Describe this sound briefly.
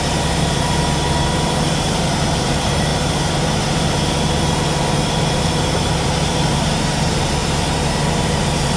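John Deere 5820 tractor engine running steadily at high revs, driving a broadcast fertiliser spreader through the PTO while it spreads granulated lime.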